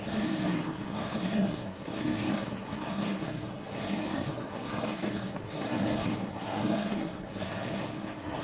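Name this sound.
pen on paper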